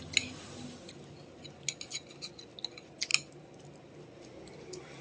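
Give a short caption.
Close-up eating sounds: crisp crunching as raw jicama is chewed, and sharp clicks of a metal spoon knocking against ceramic bowls as curry is scooped onto rice.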